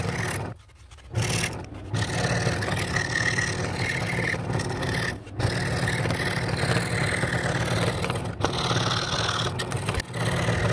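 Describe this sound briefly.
Scroll saw running, its fine blade cutting wood along a pattern in a steady, fairly quiet run.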